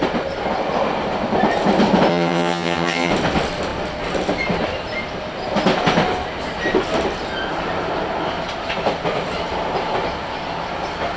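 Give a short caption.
211-series electric train pulling away.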